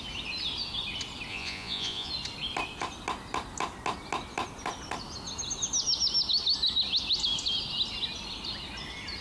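Birdsong: varied chirping at first, then a fast trill of downward-sweeping chirps, about seven a second, in the second half. In the middle, a run of about nine sharp wooden taps, roughly three a second.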